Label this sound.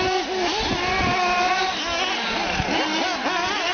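RC car engine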